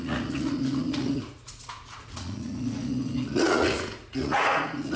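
American bulldog growling in two long, low rumbles, then giving two loud barks near the end.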